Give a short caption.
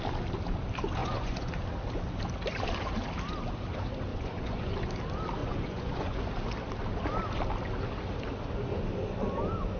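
Packraft paddling: a paddle dipping and splashing in the water.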